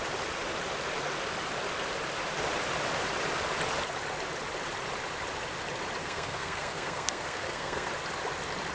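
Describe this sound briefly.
A small babbling brook running over stones.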